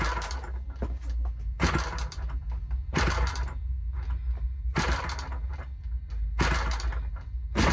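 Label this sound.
model engine propeller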